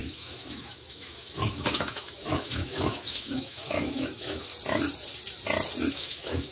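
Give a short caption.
Water spraying hard from a garden hose onto pigs and a wet concrete pen floor, a steady hiss, with young fattener pigs grunting now and then over it.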